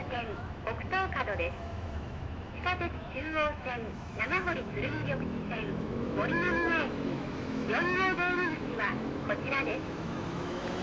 Osaka, Morinomiya subway station entrance - speaker announcement
voice recorded from a small, gritty speaker attached above stair.
南河内郡 (Minamikawachi District), 近畿 (Kinki Region), 日本 (Japan), 30 April 2013, 19:12